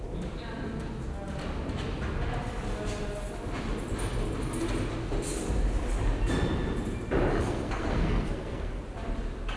stade, st.cosmae kirche - barockorgel, september 2010 (binaural recording)